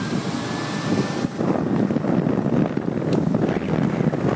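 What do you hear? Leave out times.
Suzuki 140 hp outboard motor running with the boat under way.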